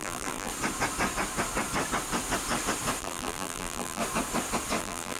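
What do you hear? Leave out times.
Steam locomotive 5239 'Goliath', a GWR 2-8-0 tank engine, drawing its train in and coming alongside. It gives a steady steam hiss over a rapid, even beat that grows louder and more uneven as it draws close.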